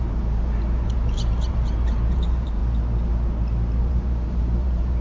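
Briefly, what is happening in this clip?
Table tennis ball being struck and bouncing during a rally.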